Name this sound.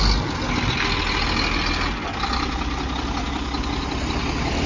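truck engine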